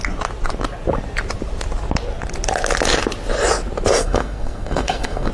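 Chocolate shell of an ice cream bar cracking and crunching as it is bitten and chewed, a run of many short sharp crackles with one louder snap a little over one and a half seconds in.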